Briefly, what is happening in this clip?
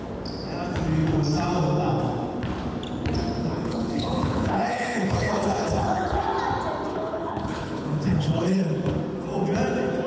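Basketballs bouncing and thudding on a hardwood gym floor in repeated sharp impacts, ringing in a large hall, with voices talking and calling over them.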